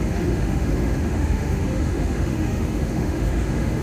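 Airliner cabin noise: a steady low rumble of jet engines and rushing air heard from inside the cabin.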